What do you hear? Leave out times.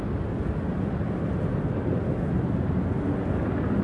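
Steady city street traffic noise.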